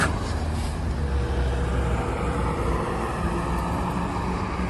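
A vehicle engine idling steadily with a low rumble, and a single faint click about a quarter second in.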